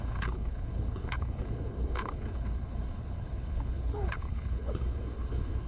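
Very young kittens giving short high squeaks, four of them roughly a second apart in the first half and a couple of short, falling mews later, over a loud steady low rumble.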